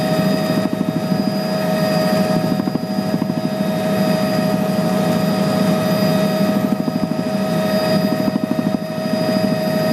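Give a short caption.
Helicopter engine and rotor noise heard from inside the cabin, running steadily at cruise: a low drone with a constant whine above it.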